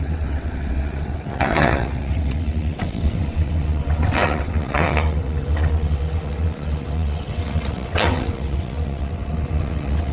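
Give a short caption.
CAT hydraulic excavator's diesel engine running steadily as it digs.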